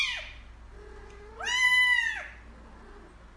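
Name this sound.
kitten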